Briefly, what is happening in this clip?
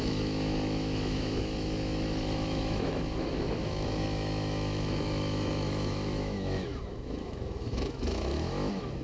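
Off-road vehicle engine running.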